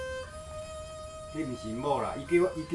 Unnamed Road, Xinshe District, Taichung City, Taiwan - Audio Postcard, Touke Mountain, Dakeng, Taichung, Taiwan 頭嵙山, 大坑, 台中, 台灣
While hiking at Dankeng Mountain, Taichung I heard an Erhu sound from one of the pavillions. Three friends were talking in native Taiwanese language. One of them was practicing erhu. I sat down for ten minutes to rest during this difficult hike and I recorded his play and their chat. I found out they were talking about a friend who used to hike together with the erhu player.
The player immediately quit playing when I took a picture. He must have been too shy as he is still learning to master the instrument.
Recorded at Touke Mountain, Dakeng, Taichung, Taiwan with my Tascam DR-40
Click following link to find more field recordings:
20 November